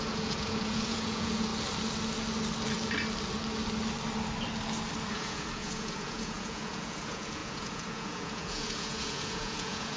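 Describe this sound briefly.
Pieces of cobia fillet sizzling steadily on a hot, oiled grill pan, with a few short clicks of metal tongs against the grates and a steady low hum underneath.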